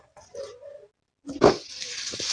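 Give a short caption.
Mustard greens being cut against a daranti, a curved hand-held sickle blade. Crisp tearing and rustling of leaves and stalks.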